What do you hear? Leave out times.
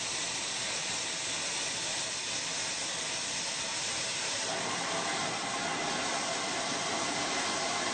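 Steam locomotive standing with a steady hiss of escaping steam.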